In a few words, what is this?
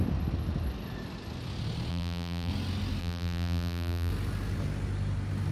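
traffic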